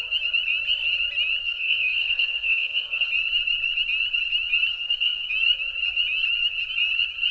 Sound effects > Animals
Jungle Frogs 01
Frogs in a jungle
jungle, croaking